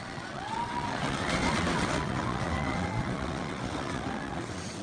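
Roller coaster train rumbling along its steel track as it passes, swelling about a second in and fading near the end, with riders screaming in short wavering cries over it.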